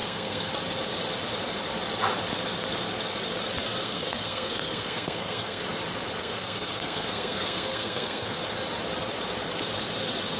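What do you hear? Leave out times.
Steady background hiss with a faint high tone running through it.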